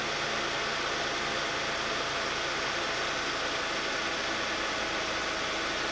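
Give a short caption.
A 1998 Ford Taurus 3.0 litre 24-valve V6 idling steadily with a buzz mixed in, a noise the owner hears only while the engine is cold and cannot locate.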